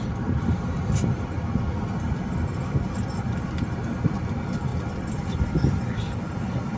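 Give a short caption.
Car cabin noise while driving slowly.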